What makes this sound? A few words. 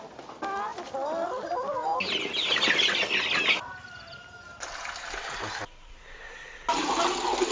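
chicken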